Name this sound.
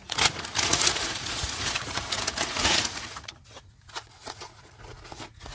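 paper bag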